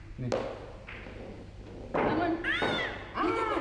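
A single sharp knock about half a second in, then excited high voices exclaiming and laughing through the second half.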